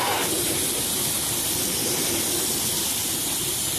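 Garden hose spraying a jet of water onto glass-faced solar panels: a steady hiss of spray, louder for the first half second.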